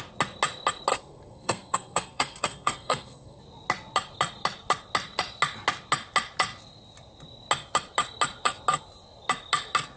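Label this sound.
hatchet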